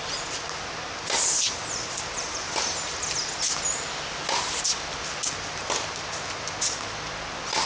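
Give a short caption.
Tennis rally on a hard court: sharp pops of the racket striking the ball.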